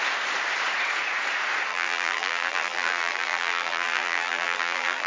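Audience of school pupils applauding steadily.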